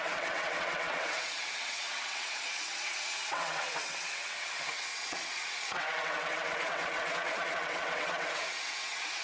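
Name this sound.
pulse jet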